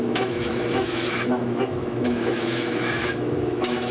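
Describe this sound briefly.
Motor-driven sanding drum running with a steady hum while a wooden barrel stave is pressed against it, the gritty sanding hiss breaking off briefly a few times as the wood is lifted.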